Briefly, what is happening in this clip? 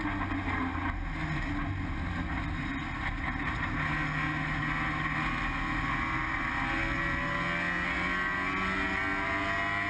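Rotary engine of an IT7 Mazda RX-7 race car running hard at racing speed. Its pitch climbs through the revs.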